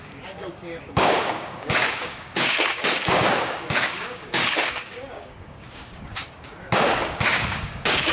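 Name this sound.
gunshot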